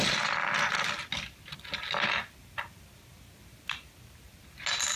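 Plastic Lego bricks being pulled apart and clattering into a pile of loose bricks on a wooden table. A loud rattling clatter comes just after the start and lasts about a second, followed by a few shorter clicks and clatters.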